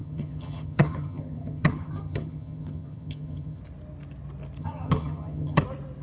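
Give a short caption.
A basketball bouncing on an asphalt street.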